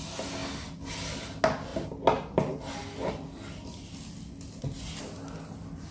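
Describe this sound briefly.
Sprinkles being pushed around on a plate.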